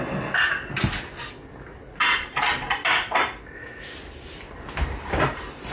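Kitchen handling sounds: a handful of sharp clinks and knocks of dishes, utensils and a plastic bottle on a countertop as food is arranged on a plate, the loudest about one and a half seconds in.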